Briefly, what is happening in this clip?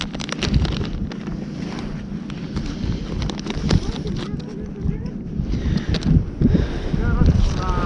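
Close handling noise from gloved hands working with a plastic packet of wax worms and fishing tackle.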